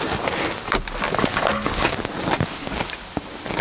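Small flat screwdriver prying the plastic BMW roundel badge out of an E28 steering wheel hub: faint scraping with a few sharp clicks, the two loudest about a second in, under a second apart, as the badge pops loose.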